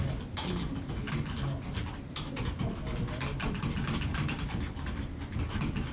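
Typing on a computer keyboard: a quick, irregular run of keystroke clicks as a sentence is typed out.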